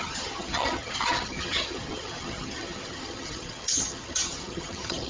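Scattered sharp clicks and light knocks from Fetch mobile manipulator robots handling small objects and moving their arms, about six in all, with the loudest a little past three and a half seconds in. A steady low hum of room and machine noise runs underneath.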